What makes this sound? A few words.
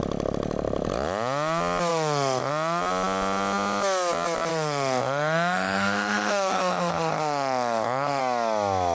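chainsaw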